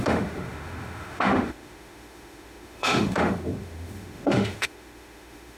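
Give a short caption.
Three pool shots, each a pair of sharp clicks from a cue with a hard Kamui Black leather tip striking the cue ball.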